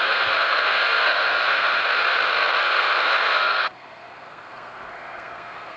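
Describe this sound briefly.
Air-band radio receiver hiss.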